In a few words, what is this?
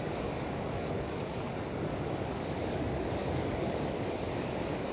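ocean surf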